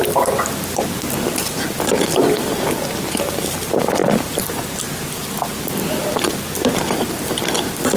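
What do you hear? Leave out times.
Close-miked chewing of whipped-cream sponge cake: soft wet mouth sounds and lip smacks, with sharp clicks scattered throughout.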